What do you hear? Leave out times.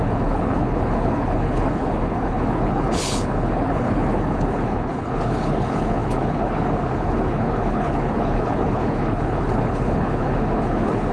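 Steady roar of airflow and engines inside the cabin of an Airbus A350-900 airliner in cruise, with a few light clicks and two brief dips in level.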